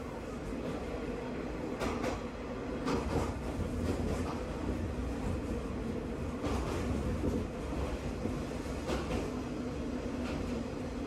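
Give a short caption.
Diesel railcar running through a tunnel, heard from inside the cab: a steady engine drone and wheel rumble, with occasional clicks as the wheels pass over rail joints.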